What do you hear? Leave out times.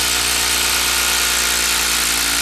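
HILTI 12-volt brushless impact driver hammering steadily as it backs a long TimberLOK-type structural screw out of a wooden log, its rapid impacts blending into one unbroken buzz.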